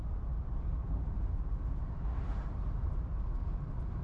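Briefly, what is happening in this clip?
Steady low rumble of a moving vehicle, engine and road noise together.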